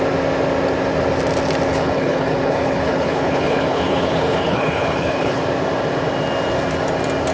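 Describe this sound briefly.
Bobcat T770 compact track loader's diesel engine running steadily under load as the machine works a hydraulic tree puller through brush and pulls out a stump.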